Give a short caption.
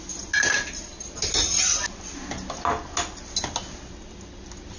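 Steel ladle clinking and scraping against a stainless steel pot as curry is stirred.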